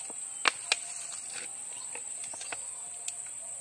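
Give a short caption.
Steady high-pitched chirring of insects in the undergrowth, with a few sharp clicks over it.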